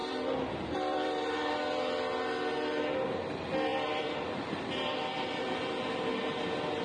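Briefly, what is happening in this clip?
Freight locomotive's multi-note air horn blown in several long blasts, over the steady rumble of the train's rail cars rolling past.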